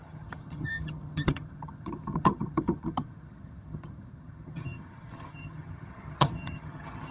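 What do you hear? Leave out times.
Sharp knocks and clicks from a handheld camera being carried around a car.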